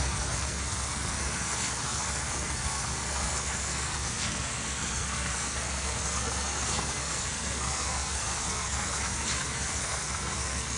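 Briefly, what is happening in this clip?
Concrete pump running, its engine a steady drone.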